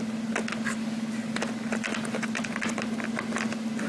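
Light, irregular clicks and ticks from a plastic HO scale model locomotive being handled and moved along the track by hand, over a steady low hum.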